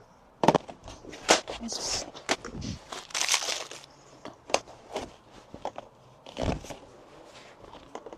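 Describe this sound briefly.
Lightweight plastic display panels and their connectors being handled and fitted together into cube shelves.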